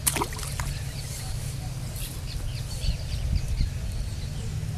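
A small fish splashes into the lake about a third of a second in as it is tossed back, with a few smaller splashes just after. Birds chirp now and then over a steady low rumble.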